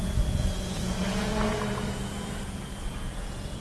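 Radio-controlled model airplane flying at a distance overhead: its motor and propeller make a faint, steady drone.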